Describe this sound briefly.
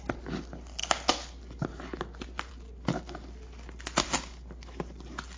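Packing tape and cardboard being picked at and pulled on a tightly taped, heavily glued shipping box: irregular crinkling, scraping and tearing.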